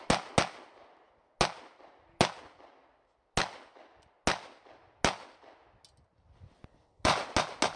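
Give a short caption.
Pistol fire on a shooting course: about thirty shots over the span, some single and some in quick bursts of two to four, with each report trailing off in an echo.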